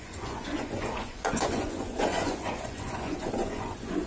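Steel spoon stirring milk in a stainless-steel pot, clicking twice against the pot about one and a half seconds in.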